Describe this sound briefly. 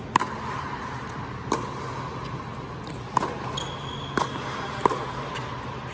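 Pickleball rally.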